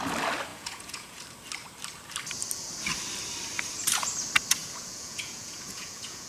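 A steady high insect drone sets in about two and a half seconds in, over scattered small clicks and knocks from the canoe and fishing tackle while a hooked fish is played on the rod.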